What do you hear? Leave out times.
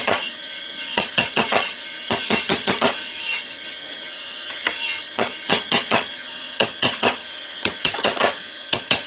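Wooden mallet striking a wood chisel as it chops out a cross-shaped recess in a wooden panel: sharp knocks in quick runs of several strikes, with short pauses between the runs.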